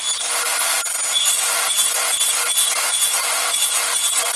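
Table saw running and cutting a lap notch across a piece of 2x6 lumber fed over the blade with the miter gauge. A steady motor hum lies under the hiss and chatter of the blade chewing through the wood.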